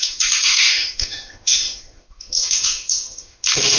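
Computer keyboard keystrokes, an irregular run of separate key clicks with a short pause a little past halfway.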